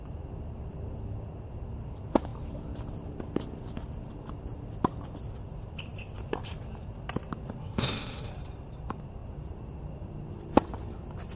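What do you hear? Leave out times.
Tennis rally on an outdoor hard court.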